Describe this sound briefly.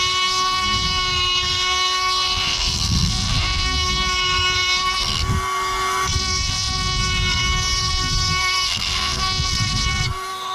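Small electric power tool's motor spinning up from a stop to a steady high whine. It runs under varying load.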